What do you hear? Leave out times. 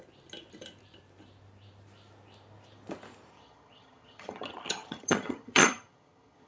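Small metal parts and a hand tool clicking and clinking as an electric iron is taken apart.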